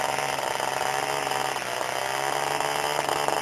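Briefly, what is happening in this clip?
SIM 2b 2.7 cc long-stroke sideport model diesel engine running steadily, turning its propeller.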